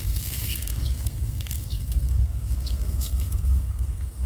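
Outdoor ambience: a steady low rumble with faint, short chirps scattered through it.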